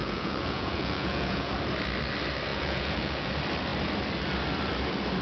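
Loud, steady din of racing ATV engines in an indoor arena.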